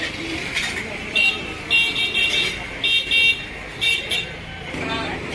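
Crowd chatter at a busy roadside food stall, broken by several short, high-pitched horn toots from passing traffic, some in quick runs of beeps.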